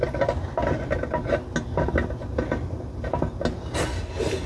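Phillips screwdriver turning a screw to fasten a handle onto a metal grill pan: a run of small, irregular clicks and ticks of metal on metal.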